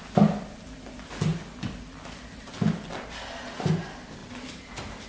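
Feet landing on an exercise mat over a wooden floor during alternating lunges, a dull thud roughly once a second.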